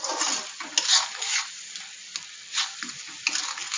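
Onion-tomato masala with freshly added ground spices sizzling in hot oil in a steel kadai, stirred with a steel spatula that scrapes across the pan in uneven strokes: the masala being fried (bhuna) with its spices.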